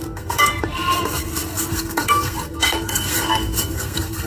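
Metal spoon stirring a thin liquid mixture in a small stainless-steel saucepan, scraping round the sides with a few sharper ringing clinks against the metal.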